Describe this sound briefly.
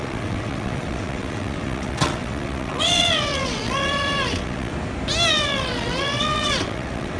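Young orange-and-white kitten meowing.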